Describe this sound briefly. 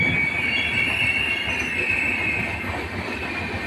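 Indian Railways express passenger coaches running past at speed: continuous wheel and track noise.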